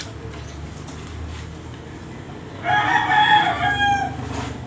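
A rooster crowing once, about two and a half seconds in: one loud drawn-out call lasting about a second and a half.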